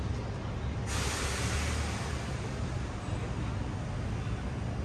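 Heavy vehicle's air brakes releasing: a sudden loud hiss of compressed air about a second in that fades away over the next two seconds, over the low rumble of street traffic.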